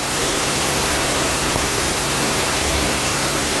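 Steady hiss of cockpit airflow and engine noise coming through the aircraft intercom. It switches on suddenly and cuts off when speech resumes near the end.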